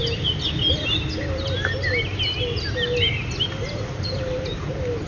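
Songbirds chirping and whistling in short overlapping phrases, with a lower repeated call underneath, over faint outdoor hiss.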